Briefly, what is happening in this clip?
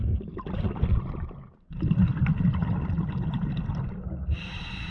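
Scuba diver breathing underwater through a regulator: bursts of rushing, gurgling exhaled bubbles.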